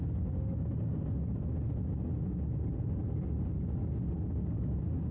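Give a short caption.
Airliner cabin noise during the landing: a steady low rumble on short final.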